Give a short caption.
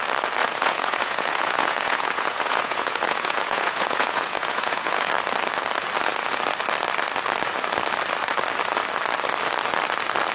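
Steady rain falling, a dense, even patter of many small drops.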